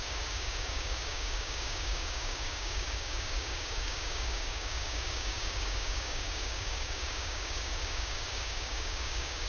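Loud, steady static-like hiss with a low hum beneath it, unchanging throughout.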